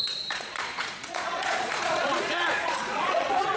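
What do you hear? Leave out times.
A referee's whistle.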